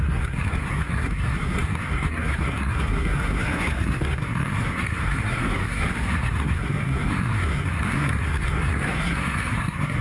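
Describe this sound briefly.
Steady rush of freefall wind buffeting a body-mounted camera's microphone during a skydive.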